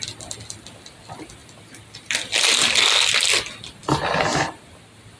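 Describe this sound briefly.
Handling noise from piping spackle with a plastic piping bag: faint scattered clicks and crinkles.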